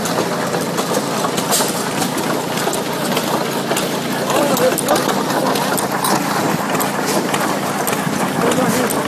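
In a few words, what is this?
hit-and-miss engine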